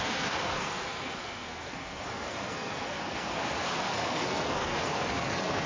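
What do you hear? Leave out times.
Sea waves washing onto a shore.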